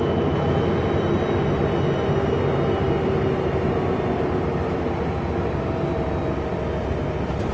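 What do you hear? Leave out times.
Kenworth W900L semi truck's diesel engine pulling steadily under load up a hard climb, a low, even drone.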